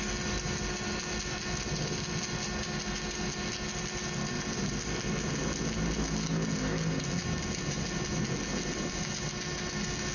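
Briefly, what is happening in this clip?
Steady low workshop hum.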